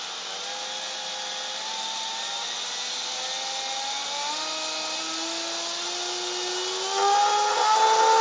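High-voltage supply of a homemade ion thruster switched on: a high hiss, typical of corona discharge, and a whine that rises slowly and steadily in pitch as the voltage is turned up. The whine grows louder about seven seconds in.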